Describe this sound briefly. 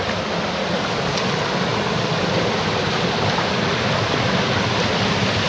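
A jungle stream rushing steadily over rock cascades. A few light knocks come through.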